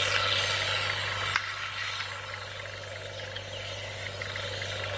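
Challenger MT865C tracked tractor's Caterpillar C18 diesel engine running steadily under load while pulling an eight-furrow Lemken plough, a low, even drone that dips slightly in level about one and a half seconds in.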